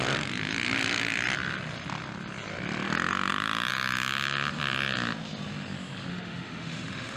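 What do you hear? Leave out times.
Several motocross bikes racing, their engines revving hard and backing off as they ride past.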